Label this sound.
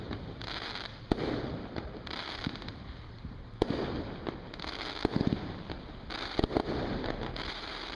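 fireworks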